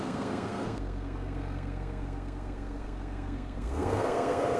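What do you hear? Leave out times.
Small stump grinder's engine running and speeding up.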